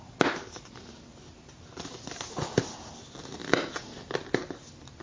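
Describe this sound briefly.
A taped package being handled to open it: scattered sharp clicks and knocks among crackling rustles.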